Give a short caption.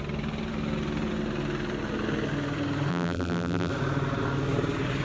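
Helicopter flying overhead.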